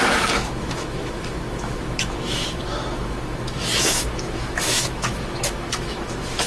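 A man slurping spaghetti strands and chewing, with a few short slurps and faint clicks in between.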